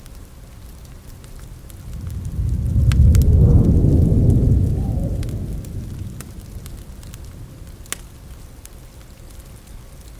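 A low rolling rumble of thunder swells about one and a half seconds in and fades away over several seconds. Under it runs a steady hiss of rain, with a few sharp crackles from a wood fire.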